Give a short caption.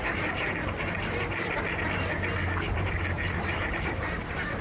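A flock of mallards quacking and calling together in a steady, continuous chorus.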